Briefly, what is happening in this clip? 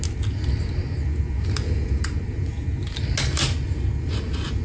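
Small plastic clicks and taps from handling an N scale model freight car's plastic underframe, metal weight and trucks, a scattered few.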